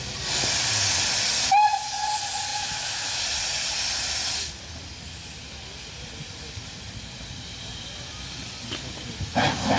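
Steam locomotives blowing off steam: a loud hiss of escaping steam for about four seconds, with a short whistle toot about one and a half seconds in. Near the end a few short sharp puffs come, then the hiss starts again.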